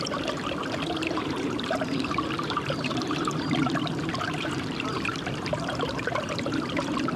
Colchester, Colchester, Essex, UK - Babbling Brook
made in friday woods on Saturday 27th of February 2015. Cold day, little bit of wind around 3.45pm